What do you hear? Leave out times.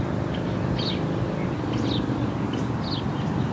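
Outdoor ambience: several short, high bird chirps over a steady low rumble.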